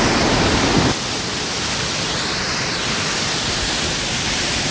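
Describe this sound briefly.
A waterfall plunging into a pool: a steady rush of falling water.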